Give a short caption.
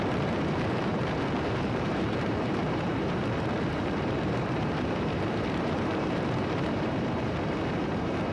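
Steady, loud rush of wind over an onboard camera's microphone on a flying radio-controlled fighter-jet model, with the plane's motor running as a faint steady whine underneath.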